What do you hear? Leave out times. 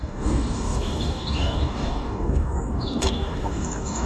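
Songbirds chirping and singing in short high phrases over a steady low rumble.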